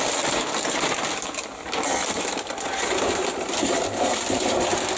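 Plastic kit bag crinkling and rustling as plastic model sprues are slid back into it.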